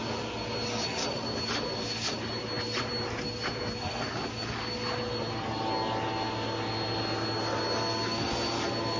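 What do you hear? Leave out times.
Vacuum cleaner running steadily with a wavering whine, its nozzle scratching and rubbing over a microfibre sofa cushion.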